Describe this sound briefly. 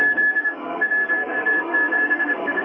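Morse code from the M12 Russian spy station on 14951 kHz, received on a Kenwood R-1000 shortwave receiver: a single steady beep tone keyed on and off in dots and dashes over a constant hiss of band noise.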